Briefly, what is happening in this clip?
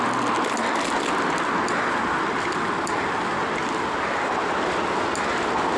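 Road bike ridden up a spiral concrete ramp: a steady rush of tyre and wind noise with scattered small clicks and rattles.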